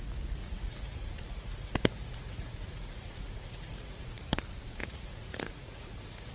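Scattered water drops tapping on an umbrella overhead: a quick pair of sharp taps near the middle, then three more spread over the next few seconds, over a faint steady hiss of light rain.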